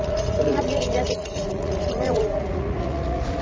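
Leaves and stems of a small potted shrub rustling and crackling as it is handled and pulled at, stopping about two seconds in, with faint voices behind.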